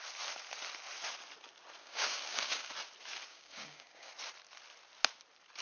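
Footsteps crunching and rustling through dry fallen leaves in uneven bursts, with one sharp snap about four and a half seconds in.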